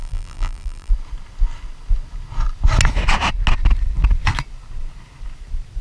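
A spinning rod and reel being handled: a quick run of about eight sharp clicks and knocks about three seconds in, over a steady low thumping.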